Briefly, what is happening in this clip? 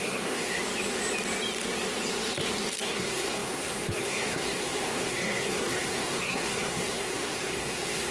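Honeybees buzzing steadily around an open hive, with a few sharp wooden knocks as hive parts are set in place.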